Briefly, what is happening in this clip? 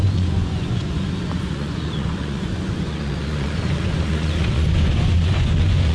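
Several Mercedes-Benz G-Class (Wolf) military off-road vehicles driving past on a dirt track: a steady engine hum with a rougher rumble of engines and tyres that grows louder as they pass close.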